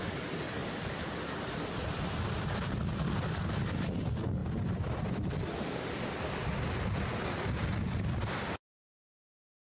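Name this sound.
water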